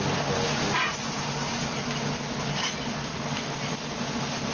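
Steady city street noise: a continuous hiss of passing traffic with a faint low hum of engines underneath.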